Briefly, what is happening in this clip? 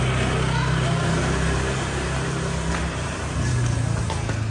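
Children's voices calling and chattering as they play in the street, over a steady low rumble.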